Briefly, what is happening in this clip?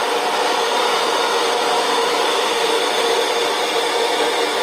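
Butane kitchen torch flame burning with a steady hiss.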